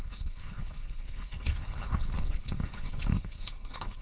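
Footsteps on a hard floor, with irregular clicks, knocks and low rumbling handling noise from a carried action camera, and a louder thump about two and a half seconds in.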